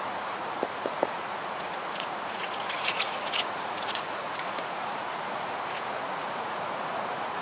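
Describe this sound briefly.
Forest ambience: a steady hiss under repeated short, high bird chirps.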